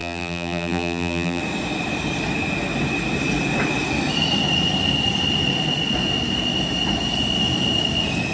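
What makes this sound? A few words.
subway train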